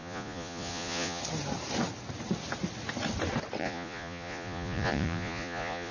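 Water splashing as a person in waders walks through shallow water gathering duck decoys, with short, irregular knocks and splashes as the decoys are handled and pulled together.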